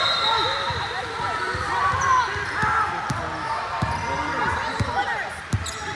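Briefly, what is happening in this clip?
A basketball bouncing on a hardwood gym floor during play, with indistinct voices of players and spectators calling out throughout. A few short high squeaks of sneakers on the floor.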